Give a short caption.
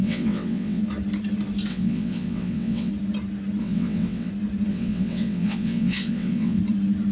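Light scattered clicks and ticks from the wooden window-frame lid being handled and lowered, over a faint steady low electric hum.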